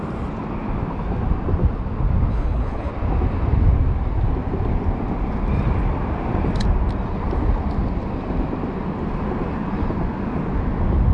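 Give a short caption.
Steady rumble of road traffic that swells and fades as vehicles pass.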